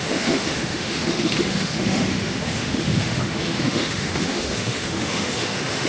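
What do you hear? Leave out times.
Continuous irregular sloshing and splashing of shallow water and soft mud as people move through a flooded field.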